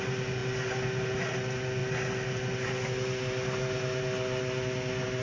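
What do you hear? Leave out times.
An engine running steadily at a constant speed, an unbroken drone that does not change in pitch or loudness.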